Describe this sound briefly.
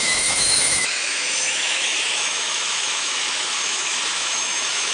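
A high-speed rotary tool with a small abrasive stone grinding rusty steel, its motor whining at a steady pitch.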